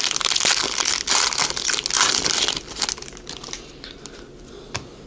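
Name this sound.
card pack wrapper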